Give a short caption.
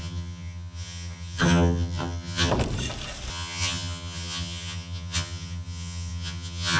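Rigging being hung on overhead timber beams: irregular thunks and knocks with metal clicks and rattles from carabiners and hardware, and rope being handled.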